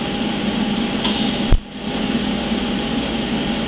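TIG welding on thin-walled steel tubing: a steady hiss, broken about one and a half seconds in by a brief high crackle that ends in one sharp, loud pop as the arc strikes, then the arc burning on with a steady hiss.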